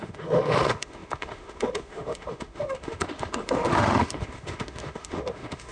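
Zebra calling: two loud, harsh, horse-like calls, one about half a second in and one about three and a half seconds in, with fainter sounds between them.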